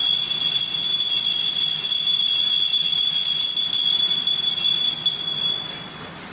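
Altar bells rung at the elevation of the chalice during the consecration, a steady high-pitched ringing that dies away about five and a half seconds in.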